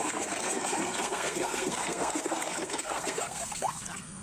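Water sloshing and splashing as a hand churns and scrubs in a tub of foamy water. It is a steady, busy agitation that eases off near the end.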